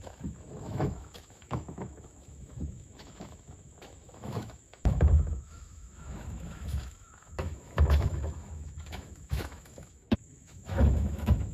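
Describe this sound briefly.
A plastic kayak being wrestled up off a gravel lot single-handed: irregular dull thumps and scrapes of the hull being heaved and set down, with shuffling footsteps on gravel. A steady high insect buzz runs underneath.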